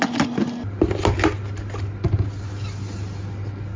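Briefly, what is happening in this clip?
Hands handling an iPad's paperboard box and paper wrap: a scatter of sharp clicks and taps, a single sharp click, and stretches of paper rustling and tearing as the wrap comes off the tablet. A steady low hum runs underneath.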